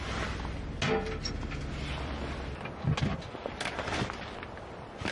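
Handling knocks: one sharp knock about a second in, a second knock about three seconds in, and a quick run of clicks near the end as the latched lid of a plastic storage box is opened.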